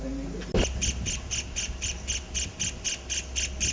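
A series of short, high chirping calls repeated evenly about four times a second, beginning about a second in just after a sharp click.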